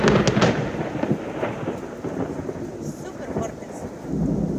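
Thunder rolling during a rainstorm, over steady rain. The rumble is loudest right at the start, eases off, then builds again near the end.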